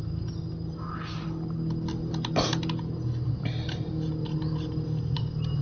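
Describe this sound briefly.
Plastic RC bulldozer toy handled and turned over: scattered sharp clicks and knocks.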